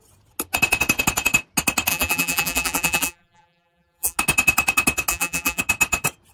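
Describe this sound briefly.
Hand hammer striking a thin 16-gauge sheet-steel flower cut-out on an anvil, cold-texturing the petals, each blow ringing with a high tone.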